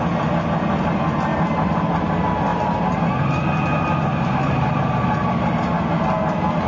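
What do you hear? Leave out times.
Volvo B9TL Wright Gemini 2 double-decker bus's six-cylinder diesel engine running loud under way, heard from the upper deck, with a whine that rises and falls in pitch several times as the bus pulls through its gears.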